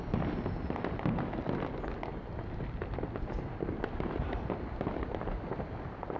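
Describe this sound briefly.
Many fireworks and firecrackers going off across the neighbourhood at once: a continuous, dense barrage of pops, crackles and bangs.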